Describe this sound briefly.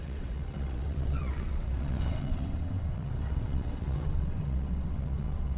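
City street traffic: passing cars give a steady low rumble.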